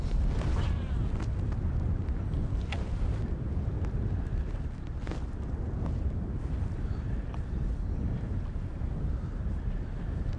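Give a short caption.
Wind buffeting the microphone over choppy open water.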